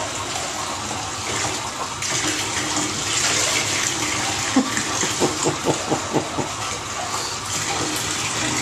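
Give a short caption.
Water running and splashing in a bathtub while a small Yorkshire terrier is washed by hand.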